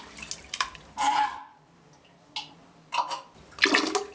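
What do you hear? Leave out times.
A man retching and vomiting into a toilet bowl: about eight separate heaves and coughs, some long and some short, with quiet gaps between them.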